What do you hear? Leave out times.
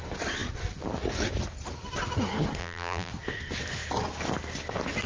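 Goat kids bleating quietly a few times.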